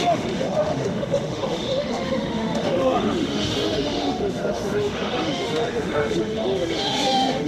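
Goats bleating several times, with people talking in the background.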